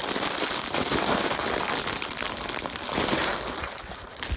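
Plastic packaging crinkling and crackling as it is squeezed and pulled at in a struggle to open it, thinning out near the end.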